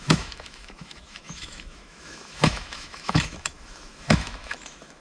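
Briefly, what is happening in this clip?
Wood being chopped.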